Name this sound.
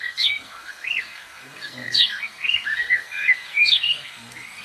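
birdsong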